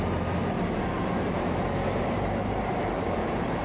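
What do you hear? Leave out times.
City transit bus engines running as buses pass close by and pull away, over steady loud street traffic with a low engine hum.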